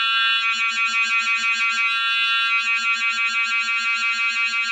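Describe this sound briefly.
Cicada singing at close range.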